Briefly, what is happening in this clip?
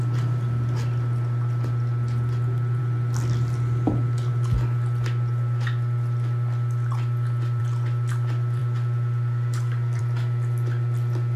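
Wet eating sounds: fingers picking through vinegary raw fish (kinilaw) and chewing, with soft squishes and small clicks, over a loud steady low hum.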